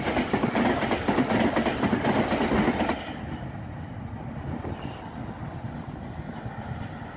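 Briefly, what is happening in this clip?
Express passenger train passing close by on a steel-girder railway bridge. The diesel-electric locomotive's engine swells as it approaches, and its pitch drops as it goes past.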